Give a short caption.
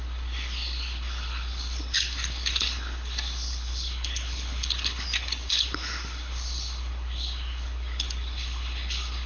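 A few scattered clicks and taps from a computer keyboard and mouse, bunched in two short runs, over a steady low electrical hum.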